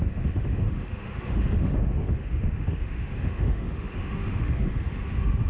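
Heavy machinery rumbling, with wind buffeting the microphone. A faint high whine comes and goes over the rumble.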